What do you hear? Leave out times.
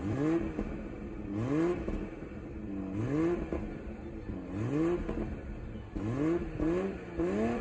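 BMW Z4 M40i's turbocharged 3.0-litre inline-six heard at the exhaust tips.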